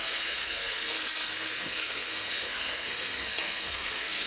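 Electric motors of a Lego Technic Liebherr R9800 excavator model driving its crawler tracks: a steady, hissy whir.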